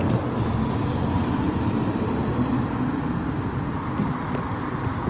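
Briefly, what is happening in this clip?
Steady low engine rumble of motor vehicles on the street.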